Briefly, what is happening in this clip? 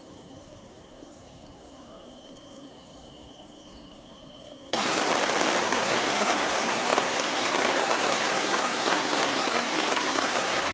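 Night insects such as crickets chirping steadily.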